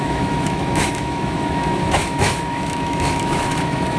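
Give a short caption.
Jet airliner engines spooling up to takeoff thrust, heard inside the cabin.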